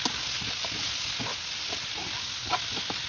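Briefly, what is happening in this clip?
Chicken pieces sizzling in a hot wok-style pan while a metal spatula stirs them, with scattered scrapes and taps of the spatula on the pan.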